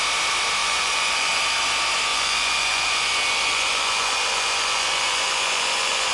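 Makita XGT 40V Gen 1 (GRJ01) cordless reciprocating saw running unloaded on speed 2. It gives a steady, loud, high-pitched squeal from the motor.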